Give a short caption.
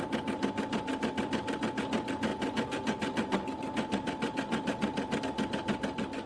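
Brother computerized embroidery machine stitching out a word in blue thread.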